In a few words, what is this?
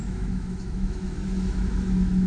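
road traffic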